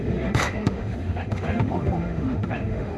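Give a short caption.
Outdoor crowd of spectators talking and calling, with a few sharp smacks of a volleyball being struck during a rally.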